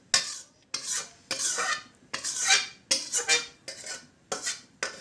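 A metal spoon stirring and scraping thick fish curry in a metal pan: about a dozen quick strokes, roughly two a second.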